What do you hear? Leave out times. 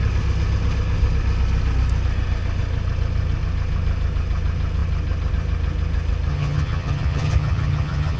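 Piper Colt's four-cylinder Lycoming aircraft engine and propeller running steadily at low taxi power, heard from inside the cabin.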